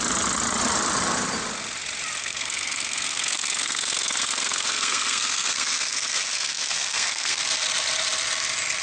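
16 mm scale live-steam garden railway locomotive running at speed, a steady hiss of steam with fast, closely spaced exhaust beats, louder at first, fading briefly and rising again about four seconds in.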